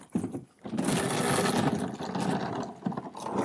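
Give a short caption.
Cut-free sheet-metal car roof being pulled off a car lying on its side and dragged away, metal scraping and clattering on the pavement.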